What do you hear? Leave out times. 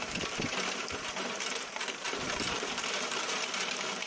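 Heavy thunderstorm downpour.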